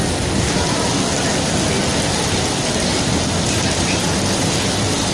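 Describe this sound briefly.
Wind buffeting the microphone.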